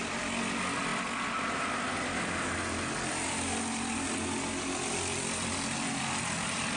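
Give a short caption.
Racing go-kart engines running at speed, a steady drone that shifts a little in pitch as the karts go around the track.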